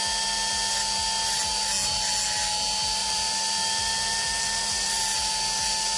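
Mini rotary tool (micro grinder) running at a low speed setting, lightly grinding a plastic latch part where the pin strikes. It holds a steady tone throughout.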